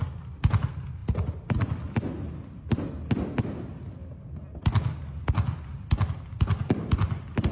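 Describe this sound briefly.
Aerial fireworks firing in a rapid barrage.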